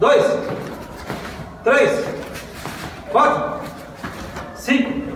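A man's voice calling out short counts, four calls about a second and a half apart.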